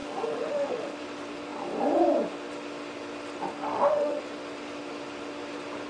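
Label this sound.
pet animal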